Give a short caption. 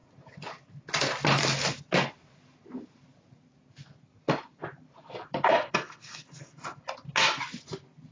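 A cardboard hockey-card box being opened and hard plastic card cases handled. Scattered clicks, taps and short scrapes.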